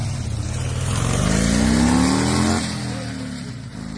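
Motor trike's engine accelerating hard, its note rising for over a second, then fading as the trike pulls away.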